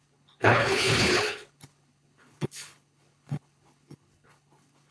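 A man's forceful voiced breath out, a 'haa' about a second long, comes near the start. It is followed by faint, scattered light clicks of teeth tapping together during a qigong self-massage.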